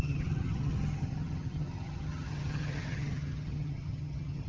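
Car driving slowly, with a steady low engine and road rumble heard from inside the cabin. A short rising-then-falling chirp sounds just after the start.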